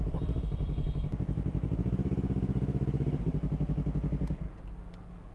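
Yamaha R3's parallel-twin engine idling with an even, steady pulse, then cutting off suddenly about four and a half seconds in, as when the rider switches it off on arrival.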